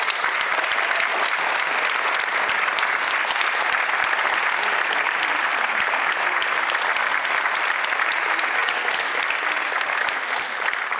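Audience applauding: steady, dense clapping that dies away about a second before the end.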